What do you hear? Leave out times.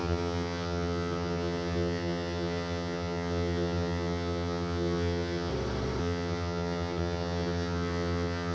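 Compact farm tractor's diesel engine running steadily at a constant pitch, heard from the driver's seat, with the tyres churning through flooded mud and water.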